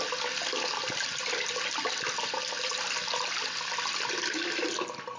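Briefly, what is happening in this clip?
Tap water running steadily into a basin, with draining water churning below the stream.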